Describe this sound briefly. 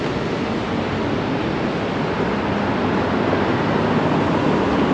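Steady outdoor rumble and hiss of an urban construction site and city background, with no single machine standing out.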